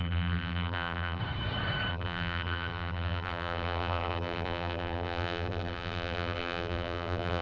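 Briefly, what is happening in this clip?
Boeing 757-200 airliner's twin turbofan engines on landing approach.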